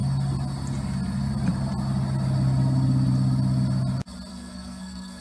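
Steady low mechanical hum with a few even overtones. It cuts off suddenly about four seconds in, leaving a quieter, slightly different hum.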